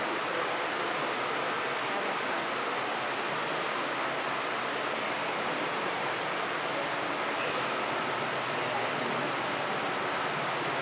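Steady, even hiss of church room noise, with one sharp click near the start.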